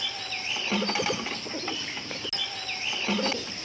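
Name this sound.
insects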